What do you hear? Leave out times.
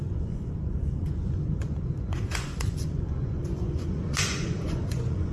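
Light clicks from a five-digit combination cable lock being handled.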